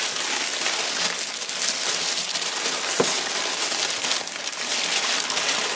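Honeycomb kraft packing paper and tissue paper rustling and crinkling as hands pull them apart, with a single sharp click a little over two and a half seconds in.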